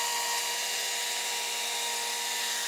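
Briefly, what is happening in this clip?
Electric chainsaw on a chainsaw mill running steadily as it rips lengthwise through a log to cut a board, wound forward by a remote crank feed. It gives a constant whine that wavers only slightly in pitch.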